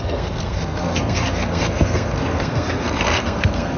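Metal flat pry bar scraping and knocking under asphalt shingles as roofing nails are worked loose, with a few sharp clicks, the loudest about two seconds in and near the end, over a steady low rumble.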